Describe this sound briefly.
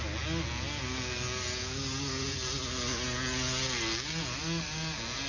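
Quad ATV fitted with snow tracks and front skis, its engine revving up and down as it rides through snow.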